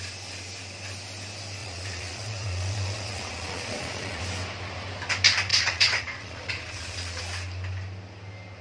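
Aerosol spray can of clear top-coat paint hissing as it sprays a bicycle rim, in two long sprays with a short break a little past halfway. A brief clatter of clicks in that break is the loudest moment, over a steady low hum.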